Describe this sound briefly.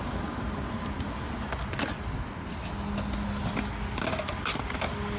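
Skateboard wheels rolling on rough asphalt.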